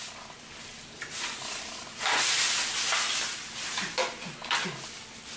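Thin plastic bag rustling and crinkling as it is handled and pulled over a glass bowl of leftover seafood. The loudest rustle comes about two seconds in, with sharper crinkles later.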